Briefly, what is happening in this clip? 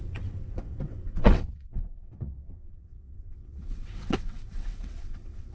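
Thunks and knocks inside a car as the driver gets out.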